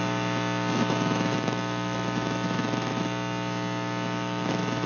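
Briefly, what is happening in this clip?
Loud, steady electrical mains hum with a dense buzz of overtones and a faint crackle of static.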